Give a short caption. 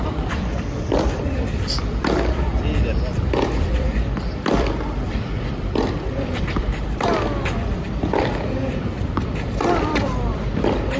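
Tennis rally on a clay court.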